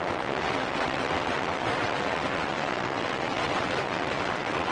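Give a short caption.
Steady rain falling on corrugated metal roofs, a continuous even hiss of drops with no breaks or single hits standing out.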